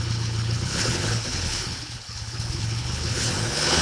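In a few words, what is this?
car exhaust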